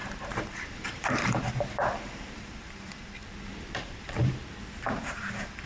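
Oracle cards being gathered and handled on a cloth reading mat: light card-on-card taps and slides, with the sharpest clicks about one and a half seconds in and a few softer ones later.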